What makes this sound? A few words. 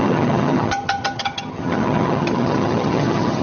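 pans and tongs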